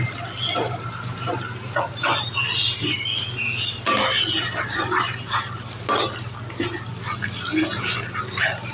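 Wooden spatula stirring and scraping a thick paste around a non-stick wok, with a few sharp knocks against the pan, the loudest about four seconds in.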